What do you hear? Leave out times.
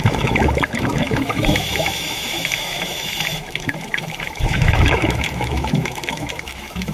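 Scuba diver breathing through a regulator underwater.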